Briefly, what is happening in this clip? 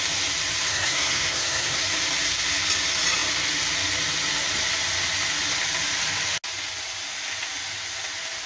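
Chopped vegetables sizzling steadily in hot oil in a kadai.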